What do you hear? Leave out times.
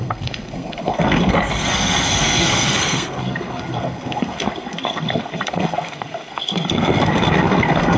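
A scuba diver breathing underwater through a regulator.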